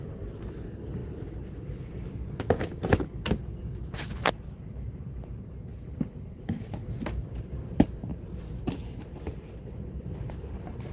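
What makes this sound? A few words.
handling noise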